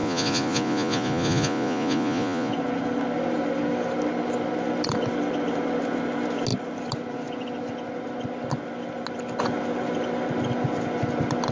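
Scattered light clicks and knocks of metal parts of a disassembled grinder being handled and wiped by hand, the sharpest knock about six seconds in, over a faint steady hum.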